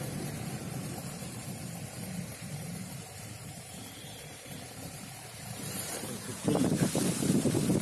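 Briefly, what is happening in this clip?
Steady rumble of a car driving on a snowy road, engine and tyre noise heard from inside the cabin.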